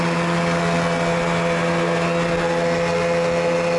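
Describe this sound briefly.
Engine running at a steady speed, with a steady multi-toned hum.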